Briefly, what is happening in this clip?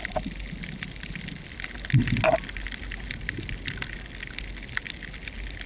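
Underwater sound through a camera's waterproof housing: a low wash of water moving in the surge, broken by a few sharp knocks and short thumps.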